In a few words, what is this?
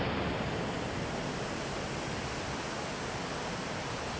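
flowing water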